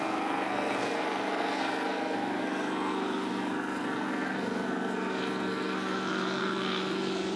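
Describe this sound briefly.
Motorboat engine running steadily under way.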